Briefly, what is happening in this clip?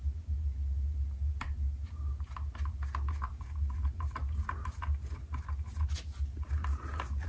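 Small screws being turned into a plastic RC car chassis with a hex driver: many small irregular clicks and short creaks as the threads bite, over a steady low hum.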